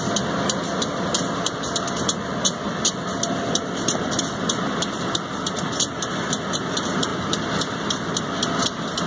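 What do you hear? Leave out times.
Diesel freight locomotive's engine running steadily as the train rolls slowly past, heard from right alongside, with a quick, irregular ticking through it.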